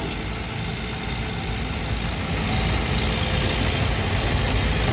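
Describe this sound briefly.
CAT crawler excavator's diesel engine running steadily as it digs soil and loads a dump truck. A few sharp knocks come through now and then.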